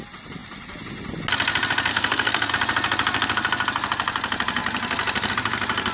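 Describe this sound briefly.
Single-cylinder Kubota ZT155 diesel engine of a two-wheel walking tractor running hard, a fast steady chug, as it pulls a heavily loaded trailer through mud and straw.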